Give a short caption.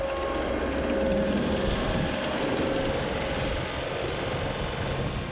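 ASV RT40 compact track loader's diesel engine running steadily under load while it drives a hydraulic Harley rake through loose dirt.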